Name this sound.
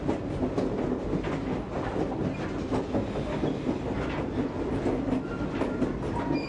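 train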